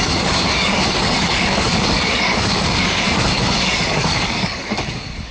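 Container freight train passing at speed, its wagon wheels clattering in a repeating beat over the rail joints. The sound fades away near the end as the last wagon goes by.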